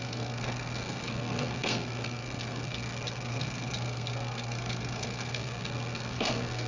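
Old German Argo mechanical taximeter ticking steadily, about three ticks a second, as its gear train is driven through a cable by a speedometer test machine, whose motor hums low underneath. Two louder clicks, about one and a half seconds in and near the end, come as the fare counter steps up a notch.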